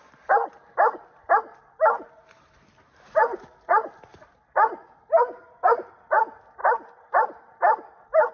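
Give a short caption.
A coonhound barking treed at the base of a tree with a raccoon up it.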